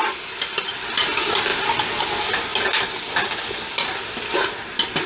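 Beef chunks sizzling in hot oil in an aluminium pressure cooker as they are browned, while a metal spoon stirs them, scraping and clicking against the pot at irregular moments.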